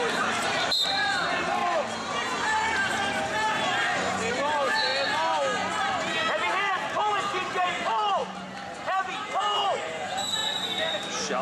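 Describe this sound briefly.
Wrestling shoes squeaking on the mat again and again as two wrestlers hand-fight and shuffle in the standing neutral position.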